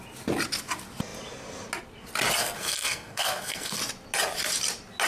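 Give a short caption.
Steel trowel scraping and clinking on a metal mortar hawk as lime mortar is worked off it and pressed into the joints of a stone wall, in many short, irregular strokes.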